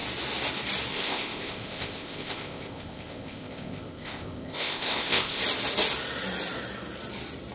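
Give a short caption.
Food sizzling as it fries in a pan, with now and then a light scrape or clink of a utensil.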